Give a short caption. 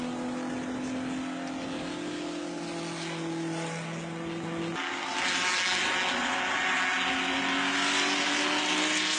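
Racing touring cars' engines running at speed, their engine note climbing slowly as they accelerate.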